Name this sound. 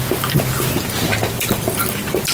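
chewing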